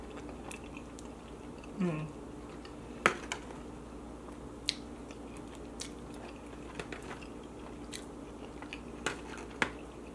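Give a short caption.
Close-miked chewing of a mouthful of chicken wet burrito with sour cream: soft, wet mouth clicks and smacks scattered throughout.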